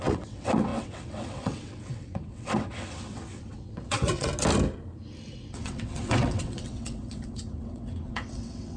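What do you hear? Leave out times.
Kitchen food prep with a knife on a plastic cutting board.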